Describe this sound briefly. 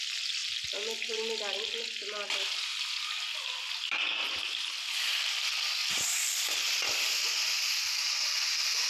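Cumin and spice masala frying in hot oil in a kadhai.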